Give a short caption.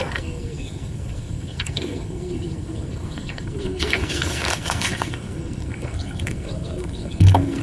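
Shallow water sloshing and splashing in about five short bursts as a fishing net is pulled through it and a man wades, with one dull knock shortly before the last burst.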